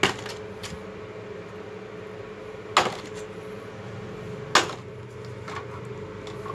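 Four sharp knocks, a second or two apart, as a small cut block of wood is handled and knocked against the metal table and fence of a miter saw, over a steady faint hum.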